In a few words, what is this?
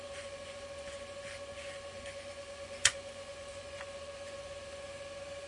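pliers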